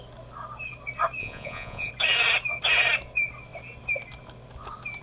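Wild birds calling: a run of short, high, repeated notes, with two loud harsh calls in quick succession about halfway through, over a steady low hum.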